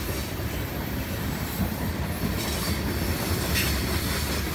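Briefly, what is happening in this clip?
Freight train cars rolling past at close range: a steady rumble and clatter of steel wheels on the rails.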